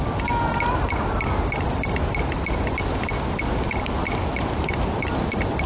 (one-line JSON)
{"title": "Prague, under Most Legií - drain pipe dripping", "date": "2012-10-04 12:05:00", "description": "water drips from a drain pipe onto a pebble stone. recorded during the Sounds of Europe Radio Spaces workshop.", "latitude": "50.08", "longitude": "14.41", "altitude": "191", "timezone": "Europe/Prague"}